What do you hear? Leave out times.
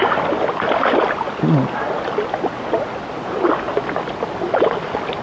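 Irregular splashing and sloshing in shallow water as a freshly landed trout thrashes at the river's edge and wading boots step through the water.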